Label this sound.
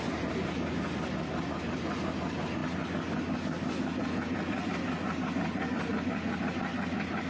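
train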